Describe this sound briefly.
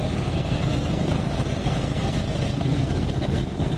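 B-17 bomber's Wright R-1820 nine-cylinder radial engines running at idle during engine start-up, a steady low rumble.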